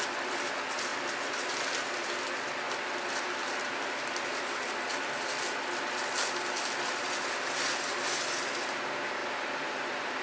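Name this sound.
mechanical noise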